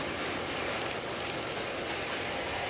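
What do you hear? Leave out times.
A Metrolink commuter train drawing away, its diesel locomotive and wheels on the rails fading slowly as it leaves.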